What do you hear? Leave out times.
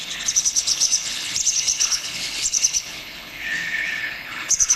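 Baby macaw chicks giving food-begging calls.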